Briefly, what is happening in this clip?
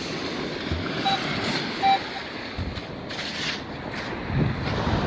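Wind buffeting the microphone over beach surf.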